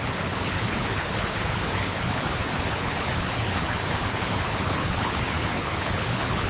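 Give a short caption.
Very heavy typhoon rain pouring down steadily in an even hiss, with the fine patter of drops on wet surfaces.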